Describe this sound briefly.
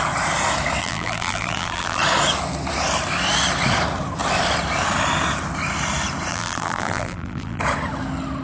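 Electric 4x4 WLtoys RC buggy driven in repeated throttle bursts on asphalt.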